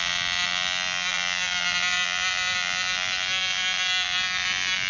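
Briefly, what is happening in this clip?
Tiny 1/2A-size model airplane engine running flat out at a steady high-pitched buzz, its pitch shifting slightly now and then. Wind rumbles on the microphone under it for the first two-thirds.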